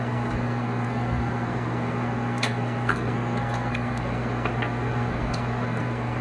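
Steady low electric hum of a small room fan running, with a few faint crunchy clicks of chewing a crispy breaded chicken wing.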